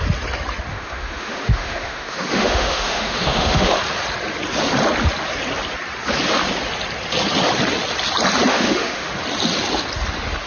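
Wind gusting over a lake, with small waves lapping on a sandy shore and bushes rustling, the noise swelling and fading in uneven surges. A few low buffets of wind on the microphone, the sharpest about one and a half seconds in.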